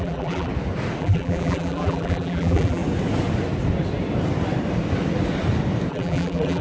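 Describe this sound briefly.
Inside an R160A subway car.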